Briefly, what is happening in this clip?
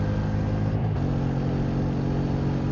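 Honda Transalp XL700V's 680 cc V-twin engine running under way, its pitch slowly rising as the bike picks up speed.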